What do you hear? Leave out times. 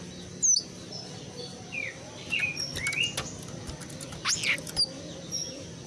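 Caged jongkangan coklat (a small brown Indonesian songbird) calling insistently. It gives loud, sharp bursts of high rising and falling notes several times, with softer chirps and short trills in between, over a faint steady high-pitched hum.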